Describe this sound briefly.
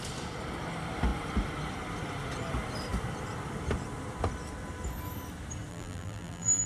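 A Melbourne tram approaching along the track and passing close by. A steady low hum of the running tram grows louder, with sharp clacks of the wheels over rail joints and a falling whine as it goes past.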